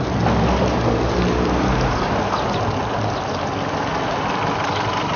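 A vintage car's engine running as the car drives up and comes to a stop, over a steady outdoor background noise.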